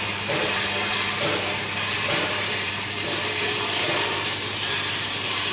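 Rotary sand-sieving machine running: the belt-driven gearbox and drive motor give a steady low hum under a continuous hissing rattle of sand and grit tumbling through the turning wire-mesh drum, with a few louder clatters in the first half.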